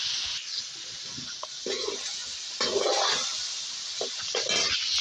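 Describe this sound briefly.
Chicken pieces tipped into hot oil in a metal wok, setting off a sudden loud sizzle that slowly dies down as the meat fries.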